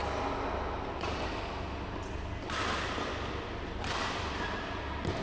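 Badminton rackets striking a shuttlecock in a doubles rally: about five sharp hits a second to a second and a half apart, each ringing on in a large hall. The loudest comes about four seconds in with a jump smash, over a steady low hum.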